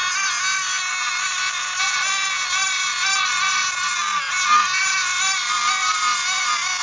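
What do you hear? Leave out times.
Backpack brush cutter running at high speed while cutting grass: a steady, high engine whine that wavers slightly in pitch.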